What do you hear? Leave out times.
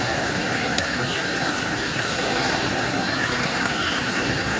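Wonderduck Heads Up carousel decoy running on the water: the small motors of its two motorized mallard drakes hum steadily as their propellers churn the water.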